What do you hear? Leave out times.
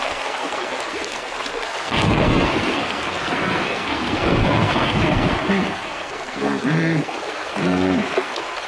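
Hippos splashing and churning through river water.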